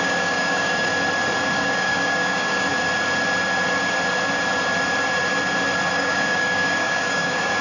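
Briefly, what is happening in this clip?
Haas TL-1 CNC toolroom lathe running a programme, its spindle turning at about 1,400 rpm.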